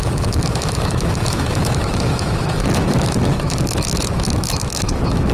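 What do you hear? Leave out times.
Wind rushing over the camera microphone on a moving motorbike, with a steady low rumble of engine and road noise underneath and some crackle from the wind.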